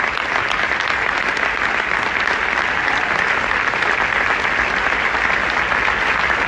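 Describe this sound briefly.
Large audience applauding.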